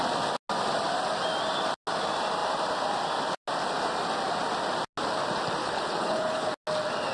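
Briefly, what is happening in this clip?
Tennis rally: ball strikes and bounces over a murmuring stadium crowd.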